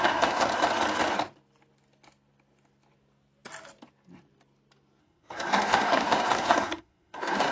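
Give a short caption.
Sewing machine stitching fabric bias binding onto clear plastic in three runs of fast, even stitching.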